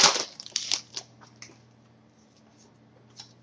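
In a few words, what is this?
card wrapper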